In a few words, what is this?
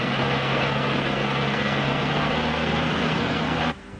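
aircraft engine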